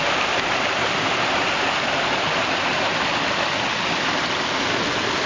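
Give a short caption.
Small garden waterfall cascading down over rocks.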